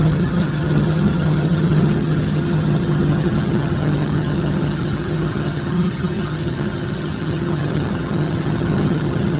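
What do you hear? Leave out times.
XK X251 drone's motors and propellers humming steadily, recorded by the camera mounted on it, with the pitch shifting up and down a little as the throttle changes.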